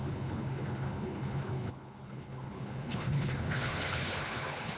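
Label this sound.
frying food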